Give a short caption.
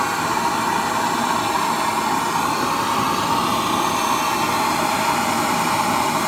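Gas torch burning with a steady hiss.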